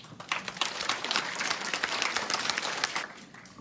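An audience applauding, swelling soon after the start and dying away near the end.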